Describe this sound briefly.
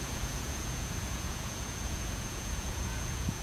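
Steady outdoor ambience: an even hiss with a constant high-pitched tone running through it, and a few faint short chirps.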